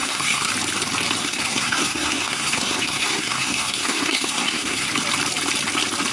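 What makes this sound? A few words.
fountain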